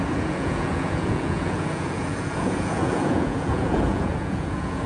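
Steady engine and machinery rumble of a Caterpillar 6015B hydraulic mining excavator at work loading a dump truck, swelling a little around the middle.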